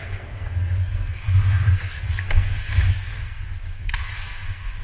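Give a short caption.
Ice-hockey skate blades gliding and scraping on rink ice in repeated swells, with occasional sharp clicks, over a steady low rumble.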